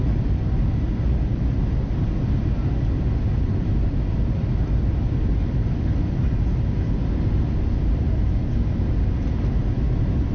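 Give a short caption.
Steady cabin noise inside an Airbus A321-231 airliner in flight on approach: a deep, even rumble of airflow and its IAE V2500 turbofan engines, with a few faint steady hums above it.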